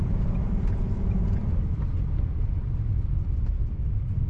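Motor vehicle running with a steady low rumble, with faint scattered ticks over it.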